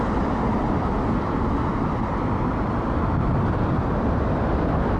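Steady city road-traffic noise: vehicle engines with a low rumble and tyre noise on a wet street, with no siren.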